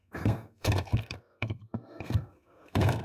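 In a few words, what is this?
screwdriver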